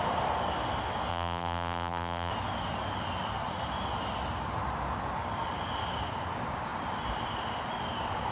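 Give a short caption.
Rural outdoor ambience.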